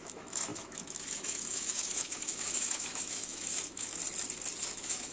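Crinkling and rustling of a clear plastic packet of hair-clipper attachment combs being handled, with a few light clicks of plastic parts from the clipper's box tray.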